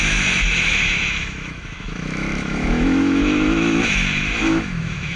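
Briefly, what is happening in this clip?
Motocross bike engine ridden hard, its pitch climbing and dropping back again and again, with wind rushing over the microphone and a few sharp knocks.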